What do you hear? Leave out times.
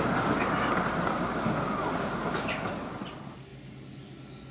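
Narrow-gauge train passing: an Alan Keef steam-outline diesel locomotive's engine running and its open coaches rolling by, wheels clattering on the rails.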